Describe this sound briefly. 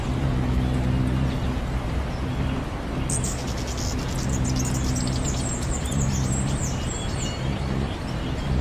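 Hummingbirds giving short, high-pitched chirps and twitters in scattered bursts over a steady low hum.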